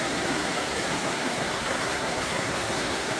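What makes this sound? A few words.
running water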